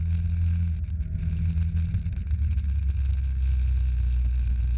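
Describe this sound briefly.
Engine of the vehicle carrying the camera, running while it drives through streets. Its pitch rises and falls in several spells as it speeds up and slows, over a heavy, steady low rumble.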